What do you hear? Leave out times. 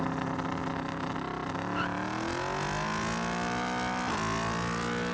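Twin-turbo Ford Mustang's Coyote 5.0 V8 at full throttle on a burnout and launches, with the rear tyres spinning and squealing. The engine pitch climbs in long sweeps and drops back several times, in separate takes cut one after another.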